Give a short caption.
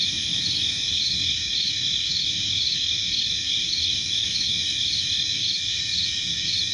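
Night chorus of crickets and katydids: a steady, high-pitched trilling with a fast, regular pulse.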